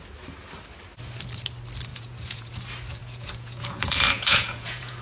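Small steel parts of a South Bend lathe apron clicking and clinking as they are worked loose by hand and lifted out of the cast-iron housing, with a louder metal-on-metal clatter about three and a half seconds in.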